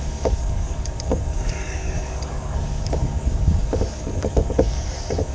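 Wind buffeting the microphone in a low steady rumble, with light clicks and knocks from a spinning rod and reel being worked from a kayak.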